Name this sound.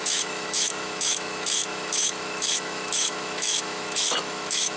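scraping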